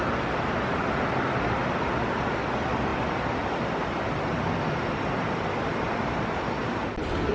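Steady road traffic noise, an even roar of passing vehicles. About three-quarters of the way through it cuts to a different steady ambient hum with a held low tone.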